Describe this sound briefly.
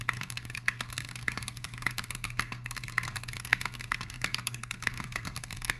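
Continuous fast typing on a TX60 v1 60% mechanical keyboard: lubed Zealios v1 67g tactile switches on a sandwich-mounted brass plate, with GMK keycaps clacking in a dense, unbroken run of keystrokes.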